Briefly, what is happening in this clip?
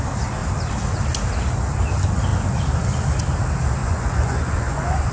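Wind buffeting the microphone: a steady low rumble, with faint outdoor background noise above it.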